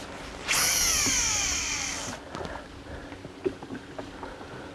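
Baitcasting reel spool spinning out as a jig is cast: a sudden whirring whine about a second in that falls in pitch as the spool slows, dying away after about a second and a half. A few faint clicks follow.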